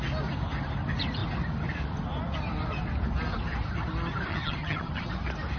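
A flock of Canada geese calling, with many short calls from different birds overlapping throughout.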